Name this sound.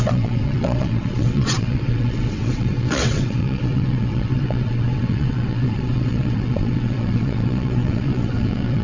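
cardboard box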